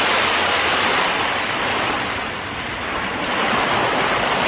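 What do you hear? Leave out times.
Small ocean waves breaking and washing up a sandy beach.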